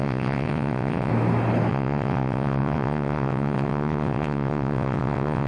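Steady low mechanical hum with an even background rush and a few faint ticks.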